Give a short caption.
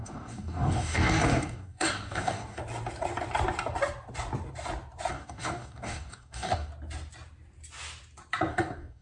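Metal clinks and knocks of Knipex Cobra pump pliers and a pipe fitting being handled and gripped in a bench vise.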